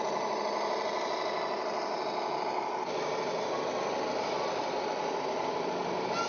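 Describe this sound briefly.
Steady running noise of radio-controlled model trucks driving, over the hum of a busy exhibition hall.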